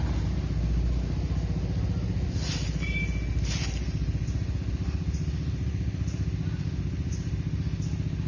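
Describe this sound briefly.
A steady low engine hum runs without a break.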